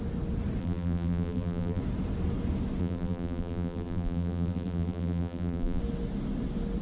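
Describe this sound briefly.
Automatic tunnel car wash machinery heard from inside the car.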